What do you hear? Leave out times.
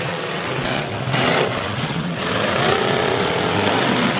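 Demolition derby car engines revving hard, their pitch rising and falling again and again, with sudden sharp crashes of car-on-car hits.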